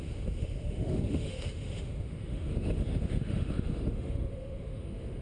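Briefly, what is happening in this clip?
Wind rushing over the camera's microphone during paraglider flight, a steady low buffeting rumble that flutters throughout.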